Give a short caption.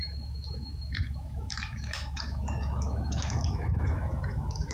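A cat crunching dry kibble.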